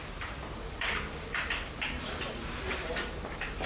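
Broom sweeping a concrete floor: a string of short, scratchy brushing strokes, about two or three a second at an uneven pace.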